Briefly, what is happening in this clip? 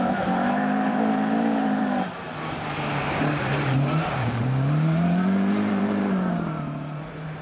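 Rally cars passing one after another at full throttle, engines revving high and dropping between gear changes in several rising and falling sweeps.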